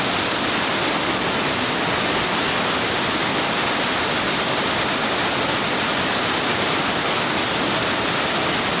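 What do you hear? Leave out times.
Whitewater river rapids rushing over boulders, a loud, steady rush of water.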